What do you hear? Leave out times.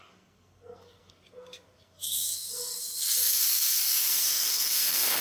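Compressed air from an air compressor hissing out in one loud, continuous blast.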